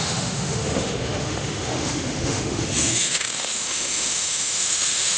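Pyroart Libelle flying firework hissing as its charge ignites and burns, the hiss starting abruptly and turning sharper and higher about two and a half seconds in as it flies off trailing sparks.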